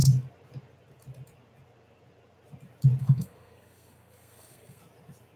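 A few short clicks and taps, with the two loudest coming near the start and about two and a half seconds in.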